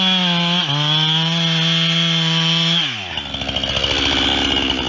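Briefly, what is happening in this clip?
Two-stroke chainsaw making a felling cut into the base of a walnut trunk at full throttle, its pitch wavering under load.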